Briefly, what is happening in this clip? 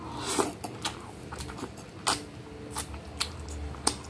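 Mouth eating sounds of spicy instant noodles.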